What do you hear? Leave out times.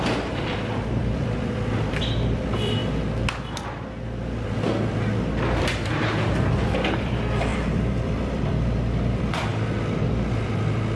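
SANY crawler excavator's diesel engine running steadily under load while it demolishes the building. Scattered cracks and crashes of breaking masonry, roof tiles and timber come throughout.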